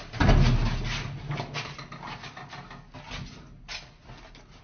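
Wooden plank door pulled open with a loud scraping rattle about half a second in, followed by a few smaller knocks and shuffles.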